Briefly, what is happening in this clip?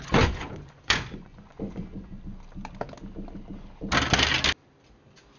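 Plastic PetSafe Staywell pet flap clattering as a dog pushes at it with a crusty French breadstick in its mouth, the bread knocking against the flap. The noise comes in several separate bursts of knocks and rattles.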